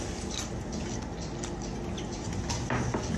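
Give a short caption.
A capuchin monkey's hands moving about a kitchen counter and its food, giving faint soft taps, rustles and small ticks.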